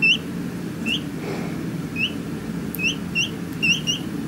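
Week-old peachick cheeping: short, high peeps at irregular intervals, about one every half second, some in quick pairs and coming closer together toward the end.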